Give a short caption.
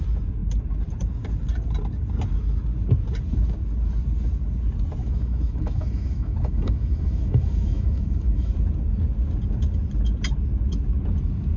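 Car driving slowly over a rough, wet gravel road, heard from inside the cabin.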